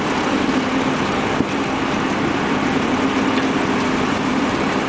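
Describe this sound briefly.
Renault 103-54 tractor running steadily, driving a Keenan Easi-feeder 115 diet wagon, whose paddles are churning silage. The hum is continuous.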